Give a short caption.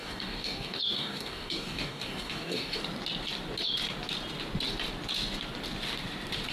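Footsteps in rubber flip-flops slapping along a concrete path, with a carried plastic bag rustling. A few short high chirps stand out over the patter.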